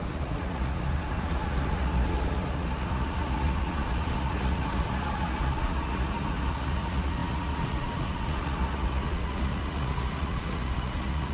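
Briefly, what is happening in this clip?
Shanghai Metro electric train running past on the elevated track: a steady rumble of wheels on rail.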